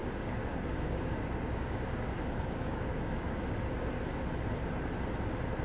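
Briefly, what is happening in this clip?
Steady engine and cabin drone inside a city bus, with the engine idling while the bus stands still.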